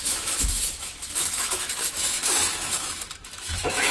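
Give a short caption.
Aluminum foil being pulled off the roll and crinkled and pressed over a metal baking pan, a run of irregular crackling and rustling.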